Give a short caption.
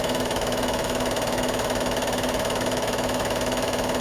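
Steady machine whir and hum with several fixed tones, unchanging throughout, with no other sound on top.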